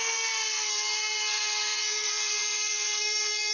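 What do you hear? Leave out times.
Dremel rotary tool with a thin cut-off wheel cutting through a perforated sheet-metal utensil holder: a steady high motor whine with a hiss of the disc on the metal, its pitch shifting slightly a few times.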